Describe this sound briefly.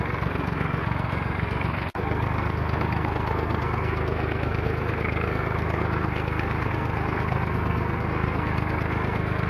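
Tractor engine running steadily while powering a mounted boom sprayer at work.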